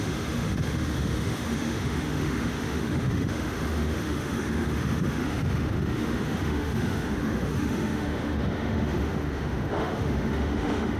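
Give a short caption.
Double-stack container train's well cars rolling past, a steady rumble of steel wheels on rail with clattering couplings and a few sharper knocks.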